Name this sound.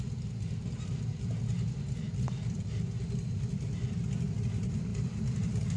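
buggy engine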